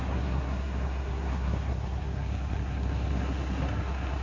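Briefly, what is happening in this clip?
Cessna 172SP Skyhawk's four-cylinder Lycoming engine and propeller running as the plane taxis close past.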